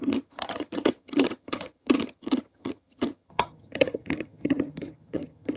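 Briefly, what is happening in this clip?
Close-miked chewing of dry white chalk.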